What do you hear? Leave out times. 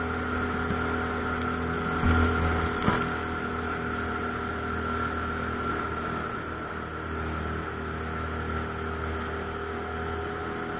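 Pontoon boat's outboard motor running steadily at a constant speed, an even droning hum.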